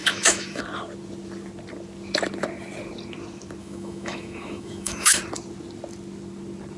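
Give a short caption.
Close-up mouth sounds of eating an ice lolly: scattered sharp smacks and clicks of lips, tongue and teeth on the ice, with quiet stretches between, over a faint steady hum.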